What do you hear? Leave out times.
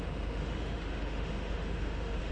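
Truck engine of a Nissan Cabstar-mounted Multitel MT222AZ boom lift running steadily, driving the lift's hydraulics while the boom is lowered.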